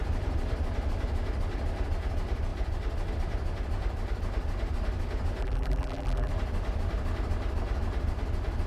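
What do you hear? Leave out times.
A Barkasse's ship engine running steadily, heard inside the wooden cabin: a deep, even, rhythmic beat.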